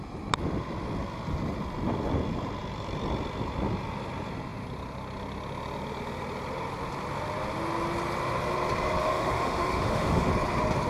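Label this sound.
tractor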